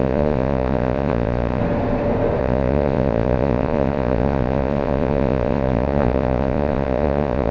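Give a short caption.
Combine harvester running steadily while harvesting corn, heard from inside the cab: an even mechanical drone with a steady hum on two close pitches.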